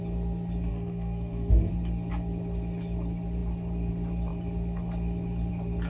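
Steady low hum with faint gulping as carbonated water is chugged from a plastic drinking boot, and one soft thump about one and a half seconds in.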